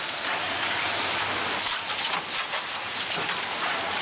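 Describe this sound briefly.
Automatic ampoule blister-packing line running: a loud, continuous mechanical clatter made of many rapid clicks and knocks, over a low hum that comes and goes.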